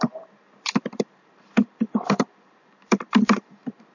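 Computer keyboard keys clicking as text is typed: about a dozen separate keystrokes in small clusters of two to four, with short pauses between.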